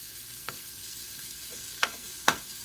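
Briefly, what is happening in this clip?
Metal slotted spoon stirring thick cooked grits in a stainless steel pan, clinking and scraping against the pan at irregular intervals over a steady faint hiss.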